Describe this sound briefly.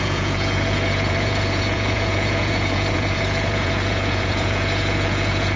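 John Deere stationary engine running an irrigation pump, running steadily.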